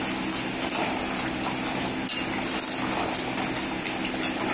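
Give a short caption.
A perforated steel ladle stirring a thick chicken curry in a stainless steel pot, mixing in tomato cubes, with a few short scrapes and clinks of metal on the pot, about four in all. A steady low hum runs underneath.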